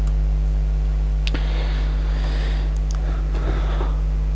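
Computer mouse clicks, one about one and a half seconds in and a pair about three seconds in, over a steady low hum, with a soft breathy noise in between.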